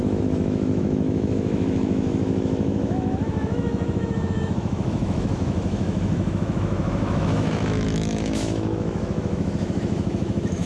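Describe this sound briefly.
Small motorcycle engine running steadily as the bike is ridden.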